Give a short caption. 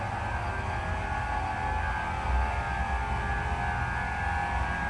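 Lindemann rotary attraction motor, a small pulsed-electromagnet motor, running unloaded mechanically with its coil's collapse energy dumped into a short circuit.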